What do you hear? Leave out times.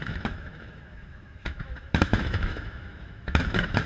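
Aerial fireworks shells bursting.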